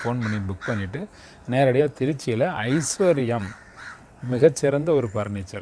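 A man's voice in short phrases whose pitch swoops up and down strongly, with two brief pauses.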